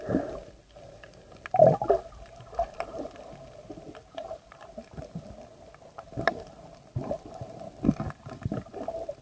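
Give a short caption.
Muffled underwater sound from a camera in a waterproof housing: irregular dull knocks and swishes as it is moved through the water by a diver, over a faint steady hum.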